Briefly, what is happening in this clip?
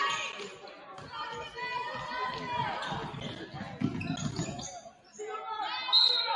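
Basketball game sounds in a gymnasium: a burst of crowd cheering right after a free throw.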